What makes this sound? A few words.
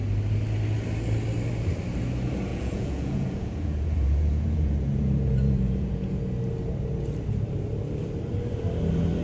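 vehicle engine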